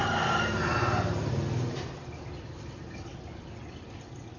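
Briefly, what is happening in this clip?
Water dripping and trickling in a goldfish aquarium over a low steady hum.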